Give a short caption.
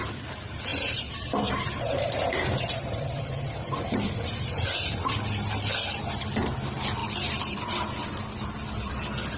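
Metal spatula scraping and scooping dry-roasted chana dal across a kadhai (metal wok), the dry lentils rattling against the pan.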